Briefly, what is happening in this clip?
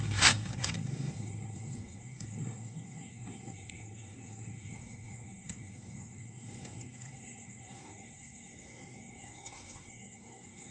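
Scattered footsteps and light knocks on dirt ground.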